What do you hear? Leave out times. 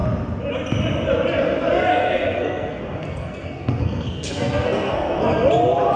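A basketball bouncing and being dribbled on a hardwood gym floor, with players' shoes and scattered impacts, in an echoing hall. People's voices call out throughout, and the words are not made out.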